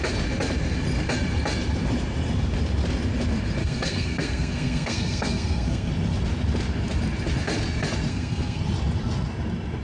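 Passenger coaches rolling past, their wheels clicking over rail joints in pairs about a third of a second apart, a pair every second or few, over a steady low rumble of wheels on rail.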